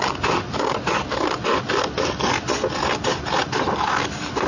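Scissors cutting through a large sheet of paper, a quick run of short snips at about four a second, with one louder snip near the end.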